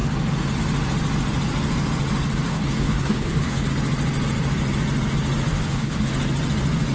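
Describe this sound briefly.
Helicopter in flight heard from inside the cabin: a loud, steady drone of engine and rotors with a strong low hum, unchanging throughout.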